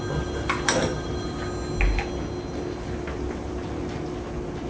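A few light clinks and a soft knock as a small glass jar and a glass bowl are handled while caramel sauce is poured, over a steady faint hum.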